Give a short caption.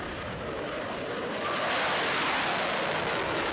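Honda XRV750 Africa Twin RD07's V-twin engine running hard at speed, with heavy wind rush on the helmet-camera microphone.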